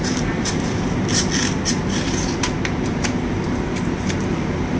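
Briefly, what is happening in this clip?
Scissors cutting through folded sheets of paper: a run of short, crisp snips and paper rustles.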